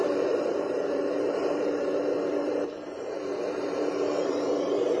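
Radio-controlled model excavator's motor running with a steady whine while the arm and bucket work; it drops briefly about three seconds in, then builds back up.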